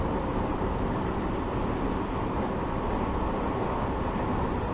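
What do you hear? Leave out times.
Steady running noise of a Tobu Tojo Line electric train at speed, heard inside the passenger car: a continuous rumble with a faint steady whine over it.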